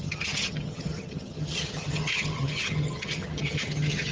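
A small plastic toy car being handled and set down on rough stone, giving a few light, scattered clicks and taps.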